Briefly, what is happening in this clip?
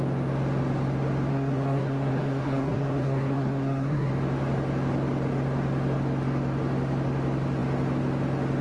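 Steady drone of a passenger ferry's engine heard on board: an unchanging low hum with fainter higher overtones over a hiss of noise.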